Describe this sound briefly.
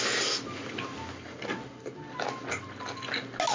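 Close-miked eating sounds.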